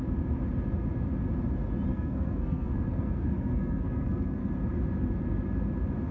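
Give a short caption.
Airbus A320neo jet engines and runway rumble during the takeoff roll, heard inside the cabin.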